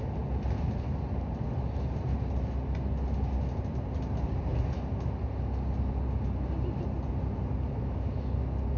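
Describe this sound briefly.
Inside a double-decker bus cruising at steady speed on an expressway: a steady low engine drone and tyre and road noise, with a constant hum and small ticks and rattles from the body throughout.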